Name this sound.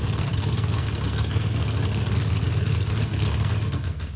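car engine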